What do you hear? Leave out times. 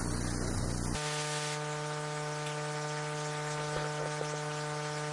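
Steady electrical hum with a stack of even overtones over a faint hiss: the noise floor of the recording, which the uploader puts down to a new microphone under test.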